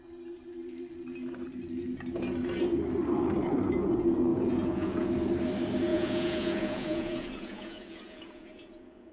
Sound effects > Other
dark metallic hitting sounds with atmospheric background/echo/reverb
Dark metallic objects hitting/impacting each other, or hitting wall with echo/reverb.